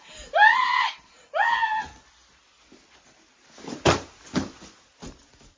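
A child screaming in short, high-pitched shrieks, twice in the first two seconds. About four seconds in come three heavy thumps a half-second or so apart.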